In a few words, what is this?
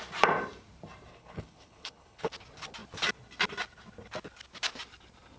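wood handling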